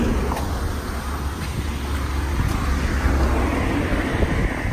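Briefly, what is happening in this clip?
Cars and a pickup truck passing close by on a road bridge. Their tyre and engine noise swells and fades several times over a steady low rumble.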